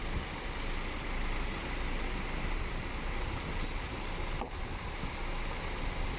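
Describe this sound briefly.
Tour coaches' diesel engines running, one coach pulling away slowly across the lot: a steady low rumble.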